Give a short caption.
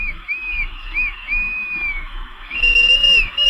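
Shrill, piercing railway shunting whistles in a steam-era yard: a run of short whistle notes, each bending in pitch.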